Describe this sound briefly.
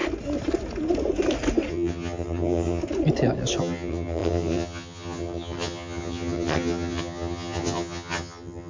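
Domestic pigeons cooing, low wavering coos that go on throughout, with a few faint clicks and knocks from handling.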